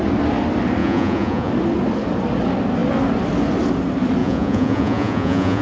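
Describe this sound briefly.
A pack of BriSCA F1 stock cars racing round the oval, their V8 engines running flat out together in a loud, unbroken blare.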